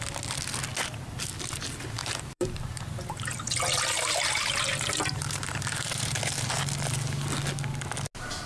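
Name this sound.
liquid pouring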